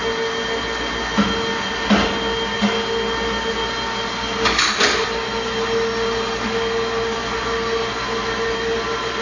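Electric garage-ceiling hoist motor running with a steady whine, with a few sharp clanks and knocks, the loudest about one and a half seconds in and a cluster around four and a half seconds in.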